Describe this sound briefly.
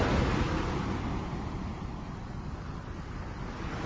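Small sea waves breaking and washing up a pebble beach.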